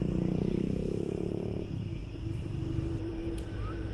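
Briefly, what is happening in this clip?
A car drives past.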